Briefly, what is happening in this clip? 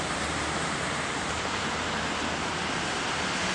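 Heavy rain pouring steadily, a dense even hiss.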